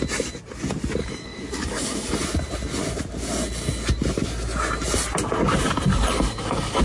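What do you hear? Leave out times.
Faux leather car seat cover being pulled and worked over a front seat.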